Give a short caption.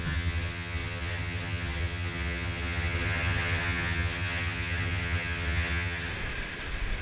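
Rushing whitewater of a steep grade IV creek rapid heard from on board a kayak, with several dull thumps and splashes as the boat goes through the drops.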